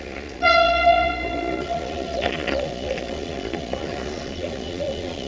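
Train horn sounding one steady blast of a little over a second, about a second in, from a diesel locomotive at the station.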